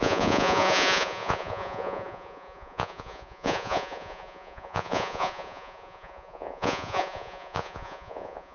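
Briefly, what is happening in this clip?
Class C consumer aerial fireworks going off.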